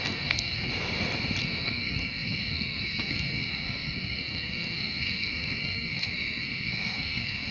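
Steady high-pitched chirring of crickets at night, with scattered sharp crackles and pops from a wood fire burning in a metal fire pit.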